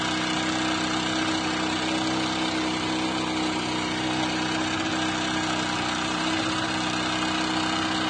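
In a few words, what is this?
boat engine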